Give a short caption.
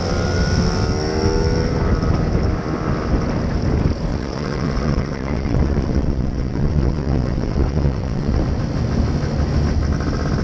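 Wind buffeting the microphone over a motor scooter's engine running on the move, its note rising in pitch several times as the throttle is opened to accelerate.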